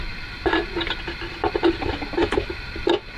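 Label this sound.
turntable platter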